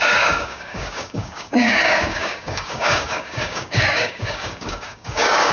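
A woman breathing hard and out of breath from exertion during jumping cross jacks: five sharp, hissy exhales, one every second or so, the loudest about one and a half seconds in.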